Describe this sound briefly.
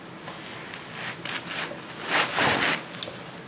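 Metal wrench clinking and scraping on the bolts as they are tightened: scattered sharp clicks.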